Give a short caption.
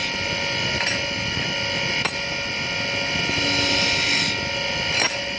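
Wood lathe running with a steady motor hum while a flat chisel scrapes and cuts a spinning wooden spindle.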